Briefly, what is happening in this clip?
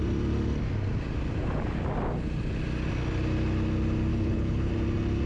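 Motorcycle engine running under way, its pitch rising and falling with the throttle, over steady wind and road noise.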